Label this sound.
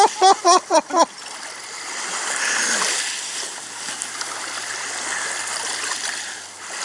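laughter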